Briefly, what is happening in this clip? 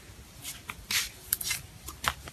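Footsteps and brush handling on dry ground: irregular crunches and snaps of dry leaves and twigs, over a steady low rumble.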